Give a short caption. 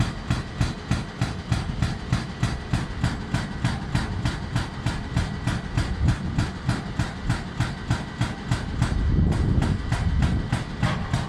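Hydraulic breaker on a JCB tracked excavator hammering rock.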